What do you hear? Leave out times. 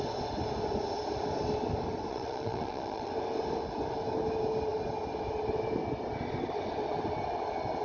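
Jet engines of a TUI Boeing 737 taxiing past at idle: a steady rumble with a held hum and a thin higher whine, the hum rising slightly in pitch.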